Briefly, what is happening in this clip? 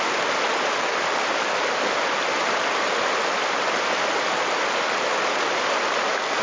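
Shallow, rocky alpine creek running over cobbles and small riffles: a steady, even rush of water.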